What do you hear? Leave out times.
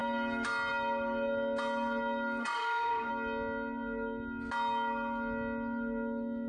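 Three bronze church bells, with strike notes of B-flat, C-sharp and F-sharp, swinging and ringing together in full peal, their strokes overlapping.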